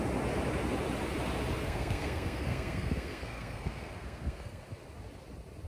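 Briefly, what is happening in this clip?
Ocean waves breaking and washing in, with wind buffeting the microphone.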